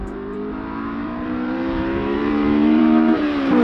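Honda S2000 (AP1) F20C four-cylinder engine through a J's Racing 60RS exhaust, accelerating hard as the car approaches. The engine note climbs steadily for about three seconds, drops at a quick upshift, then climbs again much louder as the car nears.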